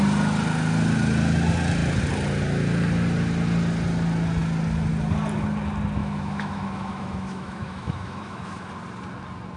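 A motor vehicle's engine driving away, loudest at first and fading into the distance over several seconds.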